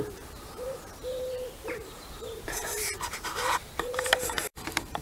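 A pigeon cooing: a run of low, steady-pitched coos, some short and some drawn out. Rustling and scraping about three seconds in, and a sharp click just before the end.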